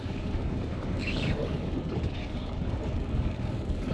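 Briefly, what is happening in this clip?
Wind buffeting the microphone on a small open boat.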